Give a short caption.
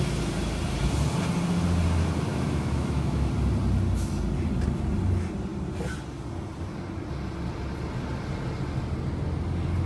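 DAF XF 530's Paccar MX-13 six-cylinder diesel engine pulling under load.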